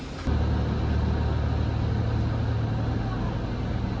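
A steady low engine drone, as of a vehicle running, which starts abruptly about half a second in.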